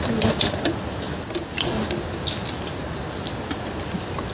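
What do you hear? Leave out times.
A person chewing bread, with a few faint, small clicks and taps from handling the food and a plastic drink bottle.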